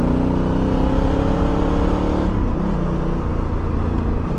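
Honda Africa Twin Adventure's parallel-twin engine pulling under acceleration, its note rising, then dropping sharply about two and a half seconds in and pulling on at a lower pitch. Wind rushes over the helmet-mounted microphone.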